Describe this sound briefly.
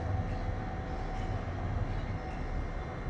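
A Melbourne tram passing.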